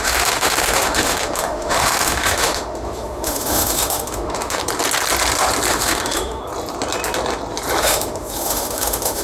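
Chocolate chips being handled and sprinkled by hand into a glass bowl of ice-cream mix, heard as several spells of dry rustling.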